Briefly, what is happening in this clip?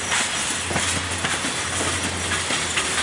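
Freight train of tank cars rolling past, the wheels clacking over the rail joints, growing louder as it goes.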